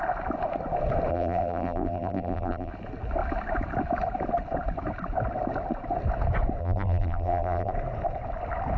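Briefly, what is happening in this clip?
Muffled underwater sound picked up by an action camera as it moves through the water: gurgling water and bubbles with many short clicks and knocks over a steady hum.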